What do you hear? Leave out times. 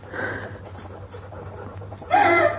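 A few short animal calls.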